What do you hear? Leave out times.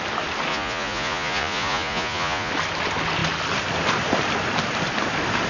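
Small waves washing in over a flat sandy beach, a steady rush of surf and foam, with light splashing from feet wading through the shallow water.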